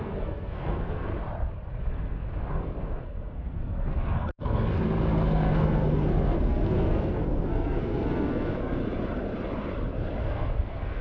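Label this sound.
helicopter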